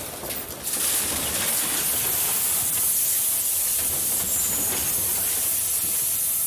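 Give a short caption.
Truck and rocks tumbling down a rocky slope.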